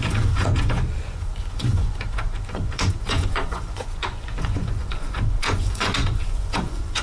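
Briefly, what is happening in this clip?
Irregular metal clanks, clicks and knocks of hand tools and suspension parts being handled as a coil-over shock is refitted to a UTV's front suspension.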